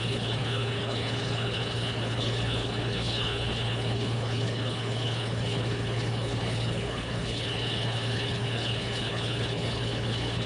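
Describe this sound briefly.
Steady mechanical drone of room machinery, a low hum with a faint constant whine over a hiss.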